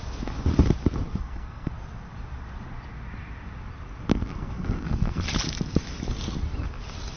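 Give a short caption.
Footsteps walking on grass.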